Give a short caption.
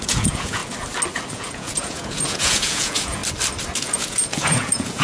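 A weimaraner and a collie play-fighting roughly on snow: short dog vocal sounds and scuffling, in irregular bursts.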